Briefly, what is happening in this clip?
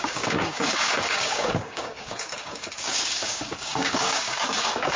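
Metal livestock panels of a makeshift cattle chute clanking and rattling in a quick irregular run of knocks as a large steer pushes and shoves against them.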